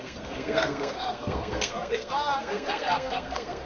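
Indistinct chatter of spectators near the microphone, with one voice raised higher about two and a half seconds in and a single sharp knock a little under two seconds in.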